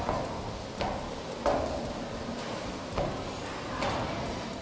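Five irregular hollow knocks, each with a short ring, over a steady rushing background; the loudest comes about one and a half seconds in.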